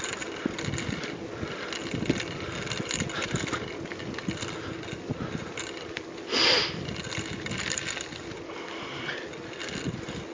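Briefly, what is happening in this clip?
Bicycle being ridden on a tarmac road: tyres running on the surface with a steady hum and small rattles from the bike, and wind on the microphone.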